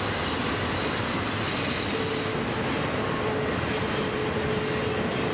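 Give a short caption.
Union Pacific double-stack intermodal freight train rolling across a steel truss bridge: a steady rumble of wheels on rail, with thin high wheel squeals that come and go.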